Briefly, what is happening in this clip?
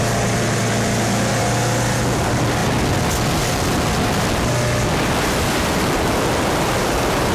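Motorboat under way, its engine running steadily as a low hum beneath a loud, constant rush of wind and water.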